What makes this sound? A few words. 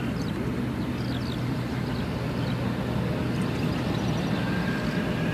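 jet airliner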